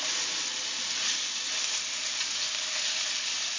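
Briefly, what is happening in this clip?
Pork-wrapped potato sticks sizzling steadily in hot oil in a nonstick frying pan, with a few light taps as wooden chopsticks turn the rolls.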